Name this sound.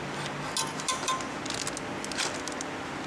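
plastic bag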